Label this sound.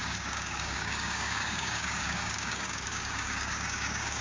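tractor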